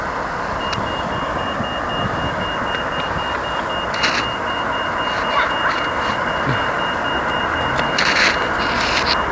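Toucan crossing's audible pedestrian signal bleeping rapidly at one steady high pitch, starting about half a second in, the cue that it is safe to cross. A few short knocks come near the end.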